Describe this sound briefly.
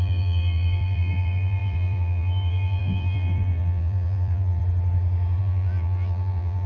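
Freight cars being shoved over a rail yard hump: a steady deep diesel locomotive drone throughout.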